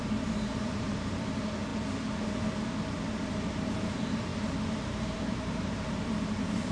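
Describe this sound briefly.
Steady low machine hum of a shop kitchen.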